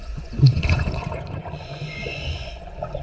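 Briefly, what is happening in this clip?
Scuba diver breathing through a regulator underwater.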